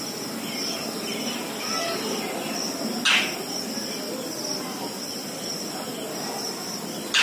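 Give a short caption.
Insects chirring with a steady high-pitched drone, over quiet outdoor background.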